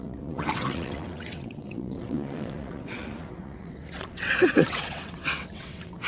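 Lake water splashing and dripping as a person surfaces and wades upright, then lifts a fishing line with a small hooked tilapia out of the water. The loudest splashing comes about four seconds in.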